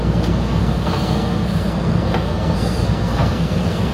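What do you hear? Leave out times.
JCB 3DX backhoe loader's diesel engine running steadily under digging load as the backhoe arm works, with a few faint knocks now and then.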